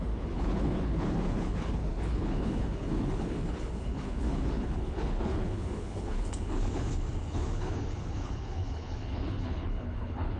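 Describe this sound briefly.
A train running past close by: a loud, steady low rumble with no break.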